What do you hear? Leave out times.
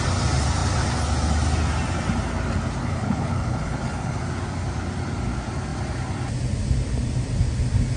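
Semi truck pulling a stainless-steel tanker trailer passes close by.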